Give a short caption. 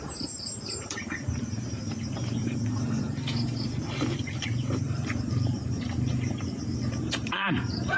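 Insects chirring steadily throughout.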